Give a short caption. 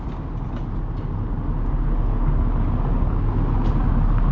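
A motor vehicle passing by.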